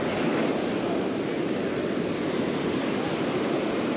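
Steady roar of surf breaking and washing up a sandy beach.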